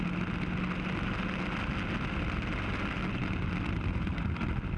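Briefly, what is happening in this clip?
Racing kart engine running hard at speed, heard from on board, its note shifting lower and higher as it works through the corners.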